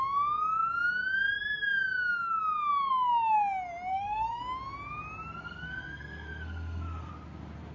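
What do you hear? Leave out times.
Fire engine approaching on an emergency run, its engine rumble growing louder.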